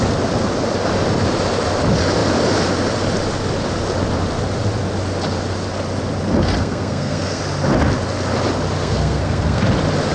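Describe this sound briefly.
Wind buffeting the microphone over surf and a boat's engine running.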